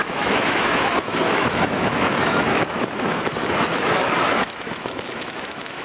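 Dense, continuous crackle of many firecrackers going off at once, a rain-like roar of rapid pops. It drops in loudness about four and a half seconds in, leaving a thinner, rapid crackle.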